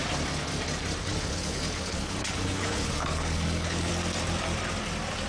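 Street traffic: a motor vehicle's engine running and passing, louder about three to four seconds in, with a few sharp clicks.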